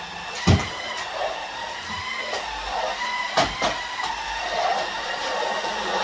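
Cordless stick vacuum cleaner running with a steady motor whine as it is pushed over the floor. A few sharp knocks sound over it, the loudest about half a second in and again about three and a half seconds in.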